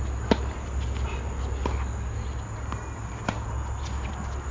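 Tennis ball struck by rackets and bouncing on a hard court during a rally: sharp pops every second or two, the loudest about half a second in and about three and a half seconds in, over a steady high hum.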